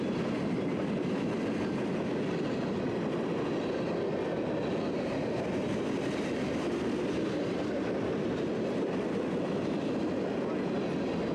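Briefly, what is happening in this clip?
Mixed freight train's tank cars and covered hoppers rolling past at close range: a steady, loud rumble and rattle of steel wheels on the rails.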